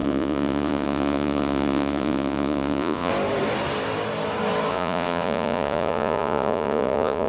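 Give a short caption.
Drag-racing car engine revving at the starting line, its pitch sweeping up and down.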